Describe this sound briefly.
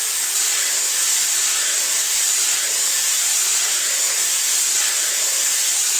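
Dyson hair dryer blowing at its highest setting, a steady rush of air with a high whine, held unchanged throughout as it is drawn through the hair.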